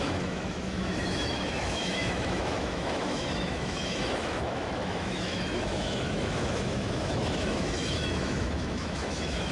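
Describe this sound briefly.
Freight train of autorack cars rolling past at speed close by.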